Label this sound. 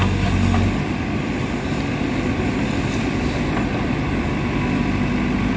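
diesel engine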